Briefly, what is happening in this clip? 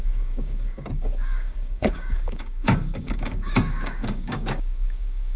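Scattered clicks and knocks of plastic and metal parts as a car's outer door handle is slid back into the door and screwed in.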